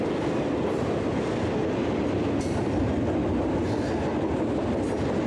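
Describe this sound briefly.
Canadian National double-stack intermodal container train's well cars rolling past: a steady loud rumble of steel wheels on rail with clacking over the rail joints. Several brief high wheel squeals come and go.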